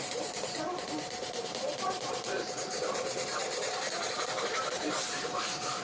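A wooden-handled pen scratching across sketchbook paper in many quick, short strokes.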